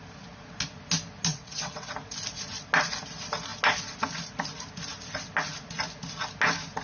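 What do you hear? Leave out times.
Stone pestle (ulekan) crushing and grinding chilies, garlic and kencur in a stone mortar (cobek): a gritty scraping rub broken by irregular sharp clacks of stone on stone.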